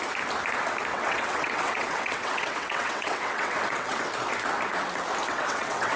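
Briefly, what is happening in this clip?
A crowd of children and adults clapping.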